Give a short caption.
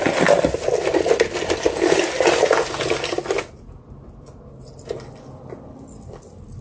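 Hands rummaging through a box of loose costume jewelry.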